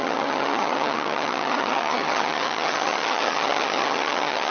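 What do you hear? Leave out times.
Mitsubishi FTO sports cars driving in convoy: engines pulling with a rising pitch over heavy road roar in a tunnel.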